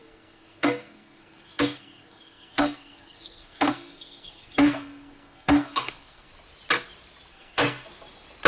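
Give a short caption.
Cordless drill with a long auger bit boring through a timber railway sleeper in two runs.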